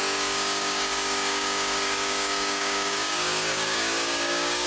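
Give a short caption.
Naturally aspirated Chevrolet R07 NASCAR V8 running on an engine dyno, held at high rpm with a steady, loud, even note.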